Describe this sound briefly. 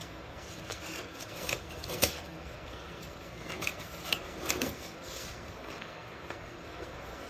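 Scissors and hands cutting and tearing open a taped cardboard box and its plastic wrapping: irregular rustling and crinkling with sharp rips.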